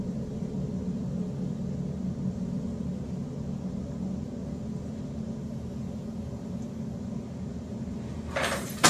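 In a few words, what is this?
bang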